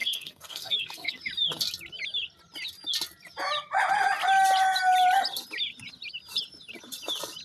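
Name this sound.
bird chicks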